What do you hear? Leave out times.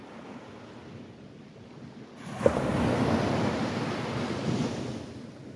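Small waves breaking on the beach in a calm sea.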